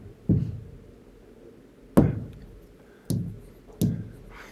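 Four irregularly spaced sharp taps of a hand or pen on the surface of an interactive whiteboard while writing on it, each dying away quickly.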